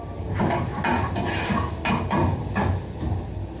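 Metal cooking pots on a gas stove clinking and knocking as they are handled, several separate light knocks.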